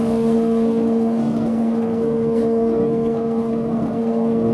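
Submersible pumps in the water troughs running, a steady electric hum with a hiss of water being pumped up through the PVC lines for a stage rain effect.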